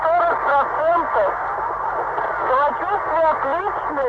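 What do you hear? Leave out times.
A voice heard as if over a radio: speech squeezed into a thin, tinny band, with a steady low hum beneath it.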